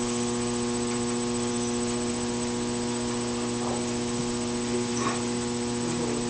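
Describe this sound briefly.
Emergency-vehicle light bar switched on and running, giving a steady electrical hum that starts just after the opening.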